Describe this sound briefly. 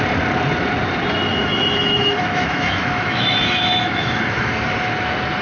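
Steady road traffic noise with vehicle horns: a couple of held horn notes early on.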